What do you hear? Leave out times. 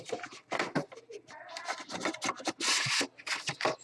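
Scattered taps, knocks and scraping of a cardboard trading-card box being handled and opened, its lid slid off and the box shifted about on a table.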